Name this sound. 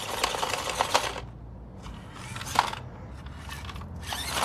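RC car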